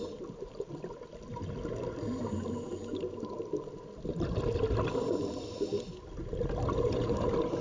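Underwater recording: water rushing and bubbling around the camera, with a high hiss that comes and goes three times, each lasting one to two seconds, and a faint steady tone.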